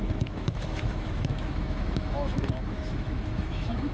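Footballs being kicked in a passing drill: about five sharp ball strikes at uneven intervals, with faint players' shouts in the background.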